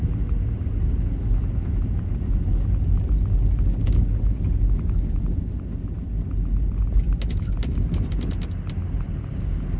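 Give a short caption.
Steady low rumble of a vehicle driving on a snow-covered road, heard from inside the cab: engine and tyres on packed snow, with a few faint clicks.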